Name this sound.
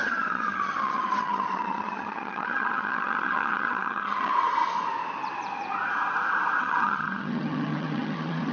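siren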